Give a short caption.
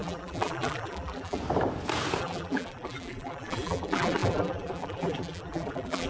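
Repeated thuds and slaps of a boxing defence drill: padded foam sticks swung at a boxer and gloved punches and footwork on the ring canvas, irregular strikes throughout, with voices over them.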